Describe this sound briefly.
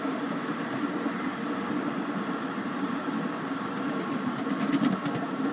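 A 7¼-inch gauge ride-on SD40-2 model locomotive running along the track, heard from the driver's seat as a steady mechanical hum.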